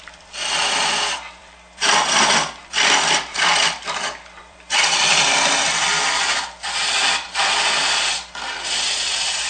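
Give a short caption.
Wood lathe turning a branch while a wide flat chisel peels off big shavings, in about a dozen separate bursts of cutting noise.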